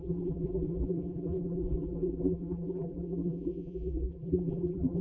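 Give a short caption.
Underwater sound of scuba diving: a steady low rumble.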